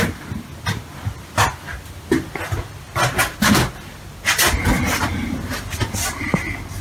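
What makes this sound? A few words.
knocks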